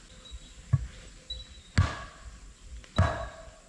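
Hard blows of a tool striking wood: a light knock about a second in, then two loud blows about a second apart, each with a short woody ring.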